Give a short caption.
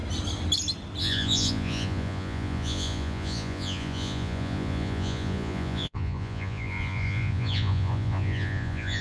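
Birds chirping and calling.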